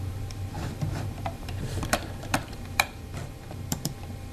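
Irregular sharp clicks from computer mouse and keyboard use, about half a dozen, over a low steady hum.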